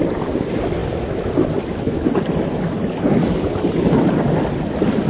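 Wind buffeting the camera microphone in a steady rumbling rush, with choppy lake water washing against a steel seawall underneath.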